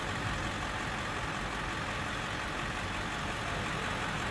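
McDonnell Douglas MD-11 tri-jet on short final approach, its three turbofan engines at approach power making a steady rumble and hiss.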